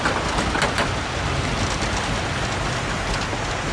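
Steady low rumble and hiss of a fishing boat on the river, with a few brief sharp clicks about a second in.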